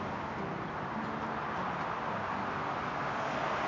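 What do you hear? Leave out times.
Steady, continuous noise of heavy highway traffic from the nearby I-95/128 interstate, with faint engine hum mixed in.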